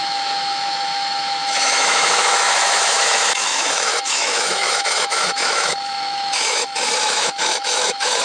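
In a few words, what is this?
wood lathe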